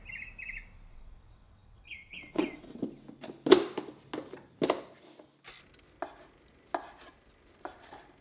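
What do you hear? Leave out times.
A songbird sings short, repeated chirping phrases.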